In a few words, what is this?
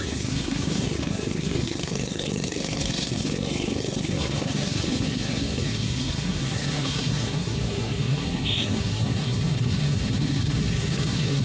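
traffic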